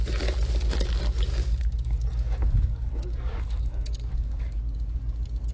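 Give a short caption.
A charter boat's engine idling with a steady low hum.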